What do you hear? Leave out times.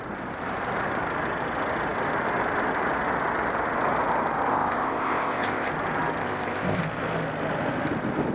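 Steady rush of wind over a helmet-mounted camera's microphone while cycling, mixed with the noise of road traffic.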